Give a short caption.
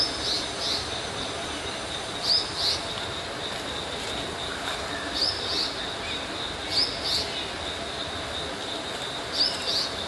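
Forest insects' steady high-pitched drone.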